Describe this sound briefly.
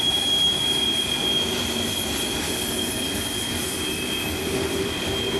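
Coal train hopper cars rolling past on steel rails, their wheels squealing in steady high-pitched tones over the continuous rumble of the wheels on the track.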